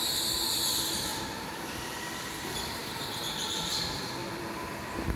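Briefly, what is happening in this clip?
Go-karts running on an indoor track.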